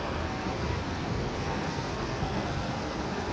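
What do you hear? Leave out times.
Steady rushing roar of a large waterfall, an even continuous noise with no breaks.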